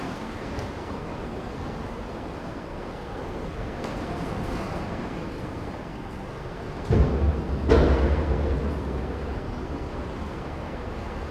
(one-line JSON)
{"title": "北海坑道, Nangan Township - Abandoned War trenches", "date": "2014-10-14 14:39:00", "description": "Abandoned War trenches, Wave\nZoom H6 +Rode NT4", "latitude": "26.14", "longitude": "119.93", "altitude": "65", "timezone": "Asia/Taipei"}